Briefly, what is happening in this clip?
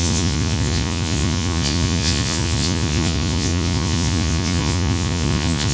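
Coated chicken drumettes (karaage) shallow-frying in oil in a frying pan.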